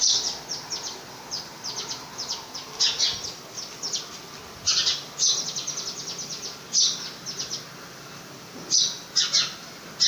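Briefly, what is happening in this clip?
House sparrows chirping: short, high chirps repeated irregularly throughout, often several in quick succession.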